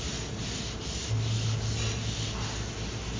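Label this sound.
wiping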